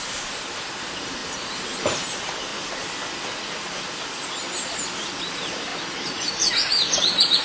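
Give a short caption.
BR Standard Class 4MT 2-6-0 steam locomotive No. 76079 approaching with its train.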